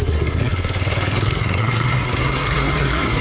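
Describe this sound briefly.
Motorcycle engine running at low speed with a rapid, even firing beat.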